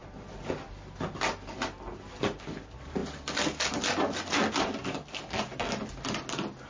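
Cardboard guitar box being handled and torn open: a quick run of crackling rips and knocks, starting about half a second in and thickest in the middle.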